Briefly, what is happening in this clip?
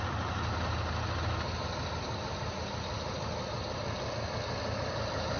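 Scania R620's 16-litre V8 diesel engine running steadily with the truck standing still.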